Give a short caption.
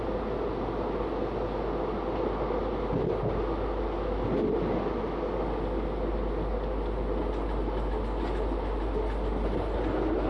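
Passenger train running at speed, heard from on board at the side of a coach: a steady rolling rumble and rush of air, with a few brief louder knocks.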